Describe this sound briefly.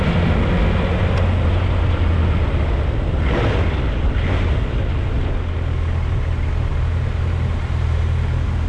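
Motorcycle engine running with wind noise on the microphone while riding; late on the wind noise eases as the bike slows, leaving the engine's steady low note.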